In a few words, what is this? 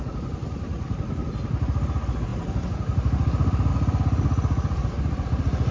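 motorcycle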